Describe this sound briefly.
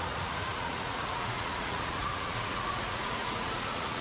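Steady, even noise of running water across an indoor water park, with faint distant voices in the hall.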